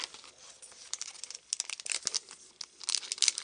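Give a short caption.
A foil trading-card booster pack being handled and torn open along its crimped top.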